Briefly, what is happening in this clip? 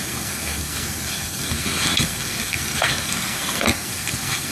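Homemade putty being stirred and pulled with a wooden craft stick in a plastic cup: faint, scattered sticky clicks and squishes.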